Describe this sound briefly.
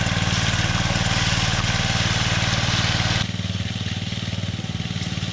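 Walk-behind gas power trowel running steadily with a float pan on the first pass over a fresh concrete slab, floating the surface.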